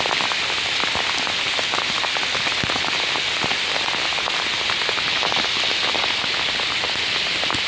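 Steady rain hissing, with scattered close drops ticking irregularly, two louder ones about three and four and a half seconds in.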